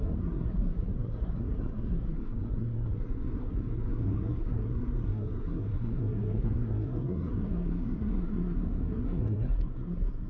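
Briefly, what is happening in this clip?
Ford Tourneo Custom's 2.0 TDCi four-cylinder diesel engine pulling steadily while driving, with tyre and road rumble.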